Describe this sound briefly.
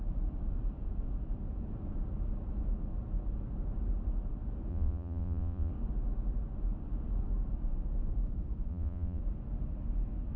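Steady road and engine noise of a car being driven, heard from inside the cabin: a constant low rumble.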